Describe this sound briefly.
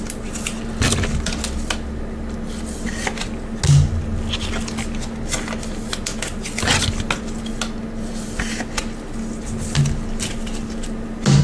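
Trading cards and their wrappers being handled: quiet rustling, crinkling and tearing of pack foil, with a few sharp clicks and taps.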